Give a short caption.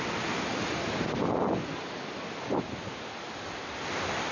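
Ocean surf breaking on a sandy beach: a steady wash of waves that swells and eases, with wind buffeting the phone's microphone in a few short thumps.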